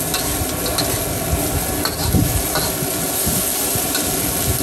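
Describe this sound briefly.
Noodles stir-frying in a hot wok: steady sizzling.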